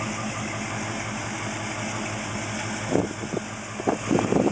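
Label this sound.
car engine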